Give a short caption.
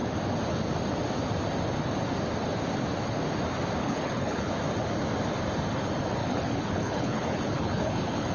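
Steady, loud rush of water overflowing a dam spillway in a wide curtain and falling into churning foam below.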